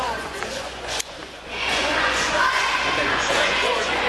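Crowd of spectators in a large indoor hall, many voices talking and calling at once, swelling louder about two seconds in. A single sharp knock sounds about a second in.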